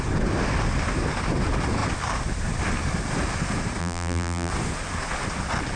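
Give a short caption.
Wind rushing over the microphone of a handheld camera during a ski run, with skis scraping and hissing over tracked, bumpy snow, the noise rising and falling a little.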